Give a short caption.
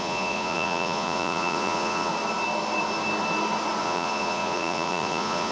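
Roidmi F8 Storm cordless stick vacuum running at max power, a steady motor whine over a rush of suction air as it cleans a rug with its squeegee and bristle brush head.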